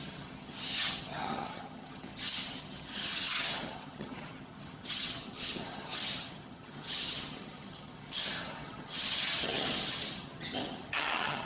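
Straw broom sweeping a bare concrete floor: a string of short swishes, irregular at roughly one a second, with one longer sweep late on.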